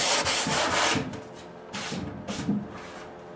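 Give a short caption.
Hand-sanding a new wood repair strip on a drawer side.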